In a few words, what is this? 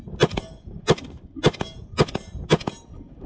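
rifle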